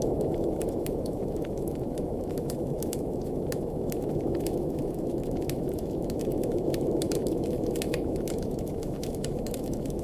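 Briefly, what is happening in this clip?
Wood fire crackling in a fireplace.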